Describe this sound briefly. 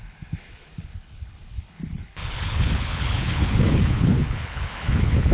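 Wind buffeting the action camera's microphone while a runner moves over grassy fell ground, with the thud of footfalls.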